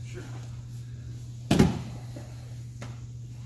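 A single sharp thud about two seconds in as a body drops onto a foam grappling mat, over a steady low hum.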